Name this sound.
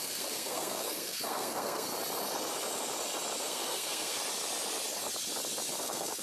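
steam locomotive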